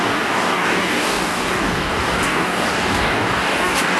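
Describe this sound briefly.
Cessna 172S Skyhawk's four-cylinder Lycoming engine and propeller at full takeoff power, heard from a distance as a steady drone under a constant rushing of wind on the microphone.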